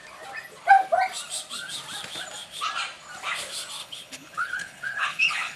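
Jack Russell Terrier puppies yipping and whining at play, a run of many short high-pitched calls, the loudest about half a second in.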